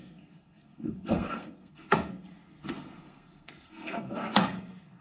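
Steel tailstock die holder sliding and turning on the freshly turned half-inch shaft of a lathe-held arbor: about five short metal-on-metal scrapes and knocks as its fit is tried.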